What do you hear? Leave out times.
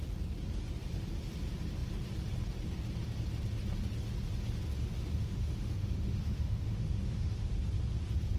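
Steady low rumble of a car driving, with an even hiss of rain and wet road over it.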